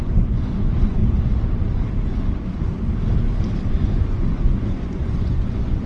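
Wind buffeting the microphone of a camera on a moving bicycle: a steady low rumble with no distinct events.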